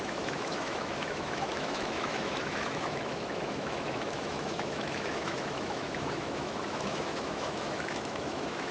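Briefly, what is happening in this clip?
Seawater trickling and lapping in a shallow tidal rock pool: a steady watery wash with faint scattered drips and pops.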